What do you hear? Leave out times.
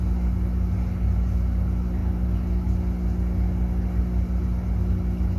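Steady low hum with a constant rumble underneath, like a small motor running without change.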